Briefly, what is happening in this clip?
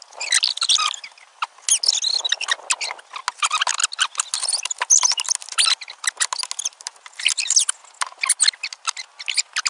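Irregular small wet clicks, smacks and crunches of people eating durian flesh close by, mixed with the scrape and crack of a knife working open spiky durian husks.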